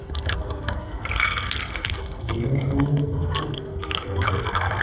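Cola poured from a can into a glass mug, with the fizzing hiss of the soda building from about halfway in, among a few light clicks.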